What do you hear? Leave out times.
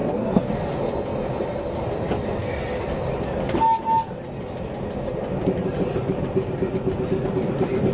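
Tram running along its track, heard from inside the driver's cab: steady rolling and running noise.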